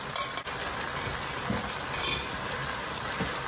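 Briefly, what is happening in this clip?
Chicken, peas and rice sizzling steadily in a hot non-stick frying pan as the rice is tipped in and stirred through.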